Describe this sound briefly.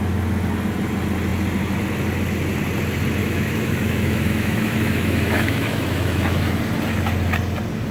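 Jeep Grand Cherokee engine idling steadily.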